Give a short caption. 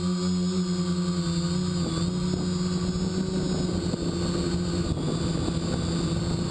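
Spider Quad quadcopter's electric motors and propellers running with a steady hum, heard up close from the onboard camera.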